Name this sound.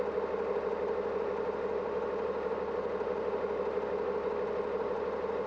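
bus engine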